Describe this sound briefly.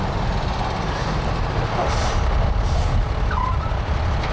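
Heavy diesel earthmoving machinery running with a steady deep engine drone.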